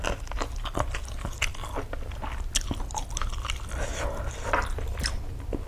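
A person chewing a mouthful of food, with many small irregular mouth clicks and smacks.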